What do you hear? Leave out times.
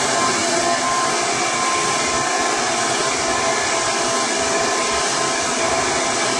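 Red by Kiss double-layer pik blow dryer running steadily on its cold shot: a constant rush of air with a high, even motor whine.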